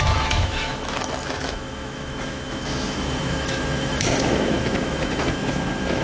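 Clatter of an upturned aluminium cake pan set down on a metal baking tray, then a handheld butane torch clicks alight a little over three and a half seconds in and hisses steadily as its flame heats the pan to loosen the baked cheesecake from the mould.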